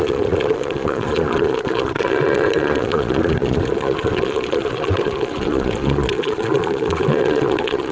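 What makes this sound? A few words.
underwater water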